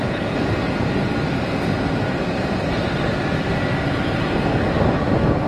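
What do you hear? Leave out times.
An ATR 72-600 turboprop's engines and propellers droning steadily as it climbs away after takeoff.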